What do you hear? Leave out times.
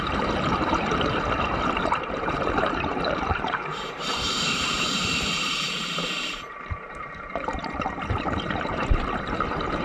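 A scuba diver's breathing underwater.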